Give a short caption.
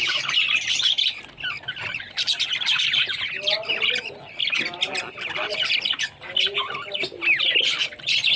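A flock of budgerigars chattering continuously at close range.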